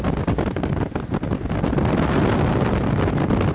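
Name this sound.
wind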